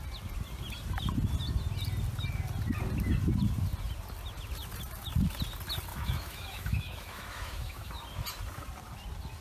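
A group of Pekin ducklings peeping, many short high peeps overlapping, over a low rumble with a few soft thumps, loudest in the first half with a sharper thump around the middle.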